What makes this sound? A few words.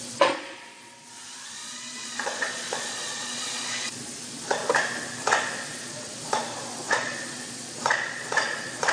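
metal clinks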